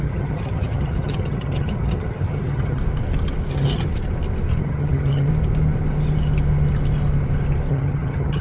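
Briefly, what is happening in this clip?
Chewing with small mouth clicks over the steady low rumble of an idling car heard from inside the cabin.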